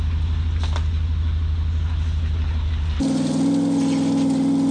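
Pickup truck engine running steadily while towing a loaded trailer, a low drone. About three seconds in the sound changes abruptly to a steadier engine hum with several pitches.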